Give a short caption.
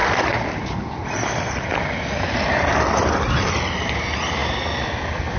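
Battery-powered RC monster truck driving on rough asphalt: its electric motor whines, sliding up and down in pitch as it speeds up and slows, over the steady rumble of its tyres rolling on the pavement.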